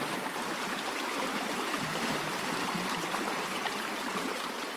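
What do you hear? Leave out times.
Niagara Falls: a steady rush of falling water, an even hiss with no breaks.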